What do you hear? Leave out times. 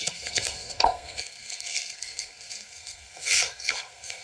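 Stationery being handled on a desk.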